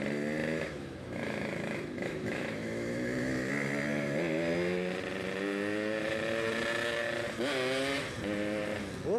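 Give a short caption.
Yamaha RX-King two-stroke motorcycle engine on the move, its pitch climbing and dropping again and again as it revs through the gears.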